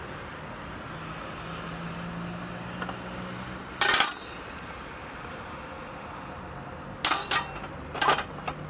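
Metal cookware and utensils clinking: one sharp clink about three and a half seconds in, then a run of clinks near the end, over a steady low hum.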